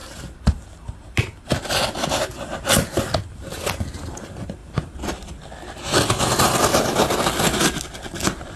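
Folding knife blade, a Kizer Mini Paragon, cutting through packing tape on a cardboard box: scattered clicks and scrapes, then a longer stretch of slicing and tearing about two-thirds of the way in.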